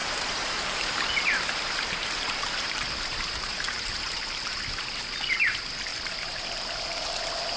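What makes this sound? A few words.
stream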